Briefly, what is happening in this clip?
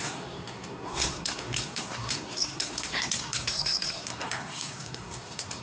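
Dog claws clicking and scratching in quick, irregular runs as an excited dog dances about.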